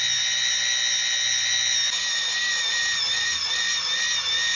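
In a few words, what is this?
pencil sharpener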